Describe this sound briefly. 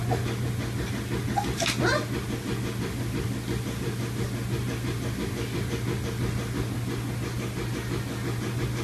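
Very young Polish Lowland Sheepdog puppies, about four weeks old, at play.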